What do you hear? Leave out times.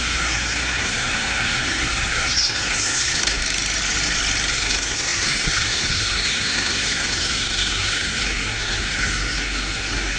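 Kart engine running steadily under race load, heard from on board, with the tyres giving short high squeals several times as the kart slides through corners on the slick indoor track surface.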